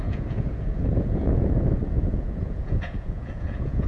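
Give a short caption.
Wind buffeting the microphone.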